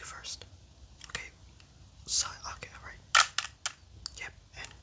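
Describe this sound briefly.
A 3x3 Rubik's Cube being turned by hand, its plastic layers clicking and scraping in quick, irregular turns, with a few sharper clacks.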